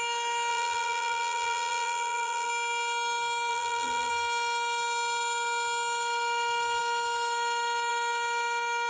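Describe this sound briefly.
Tesla coil running at around 200,000 volts: its spark discharge gives a loud, steady buzz at one fixed pitch with many overtones.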